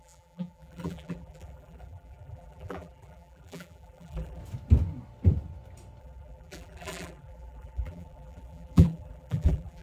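Scattered knocks, bumps and a brief rustle of someone handling things about a small kitchen. The heaviest thumps come about four and a half seconds in and again about eight and a half seconds in, over a faint steady hum.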